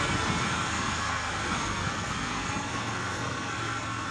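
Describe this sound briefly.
Aprilia RSV Mille R's V-twin engine running on the move, with wind rush throughout.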